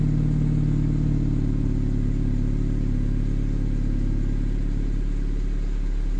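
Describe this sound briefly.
Cold start of a 9th-generation Honda Civic with a 2.5-inch mid pipe, resonator delete and 2.5-inch axle-back exhaust.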